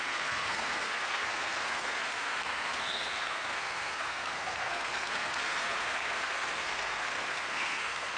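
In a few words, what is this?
applause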